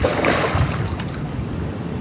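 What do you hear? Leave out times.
Water splashing irregularly at the surface as a hooked carp is brought to the landing net.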